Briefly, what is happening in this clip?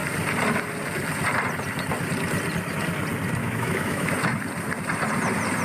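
Isuzu Elf dump truck's diesel engine running steadily, with a low pulsing rumble, while its hydraulic hoist holds the loaded bed tipped up to dump soil and rocks.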